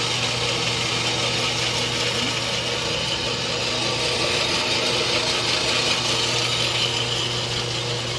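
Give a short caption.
Dayton horizontal band saw running and cutting through aluminum T-slot extrusion: a steady motor hum under a continuous high hiss of the blade in the metal.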